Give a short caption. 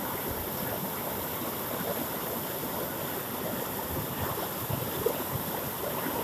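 Shallow rocky river rushing over boulders and cobbles in small rapids: a steady, even rush of white water.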